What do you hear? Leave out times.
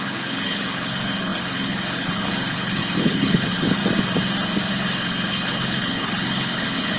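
Ransomes Spider radio-controlled slope mower's petrol engine running steadily as it mows, with a regular pulsing beat, growing louder as it comes closer.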